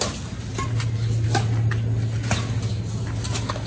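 Badminton rackets striking a shuttlecock in a rally: four sharp hits about a second apart, over a steady low hum.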